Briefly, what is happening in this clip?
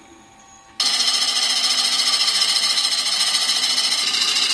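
Bowl gouge cutting a spinning green elm bowl blank on a wood lathe.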